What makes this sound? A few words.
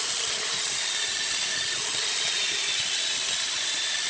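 wood lathe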